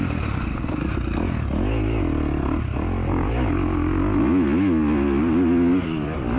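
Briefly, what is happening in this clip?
Dirt bike engine being ridden, its pitch rising and falling again and again as the throttle is opened and closed.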